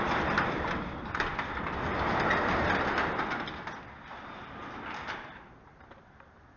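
Roll-up shop door being raised: a continuous noise with small knocks in it that fades after about four seconds and stops about five and a half seconds in.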